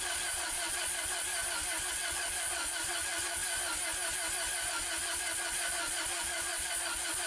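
Starter cranking a freshly built bridgeported Mazda 13B-REW twin-rotor engine on a cold first start, a steady, rhythmically pulsing whirr without the engine catching; the owner suspects the engine is flooded.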